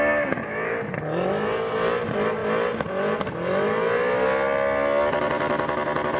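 Vehicle engine revving hard during a burnout, with tyre smoke pouring off the spinning wheels. The revs dip and climb again a few times, then hold steady and high for the last couple of seconds.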